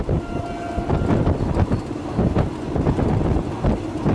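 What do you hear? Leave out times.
Passenger train running along the track, heard from inside the carriage: a continuous, dense rattle of wheels and carriage on the rails.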